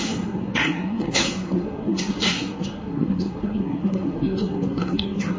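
Close-up mouth sounds of someone eating fish head curry with her fingers: wet lip smacks, chewing and sucking at the fish, heard as an irregular string of short smacks and clicks, the loudest about a second and a half and two seconds in.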